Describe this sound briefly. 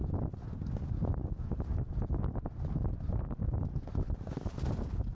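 Heavy wind buffeting on the microphone of a camera mounted on a galloping racehorse, over the uneven thud of its hooves on turf.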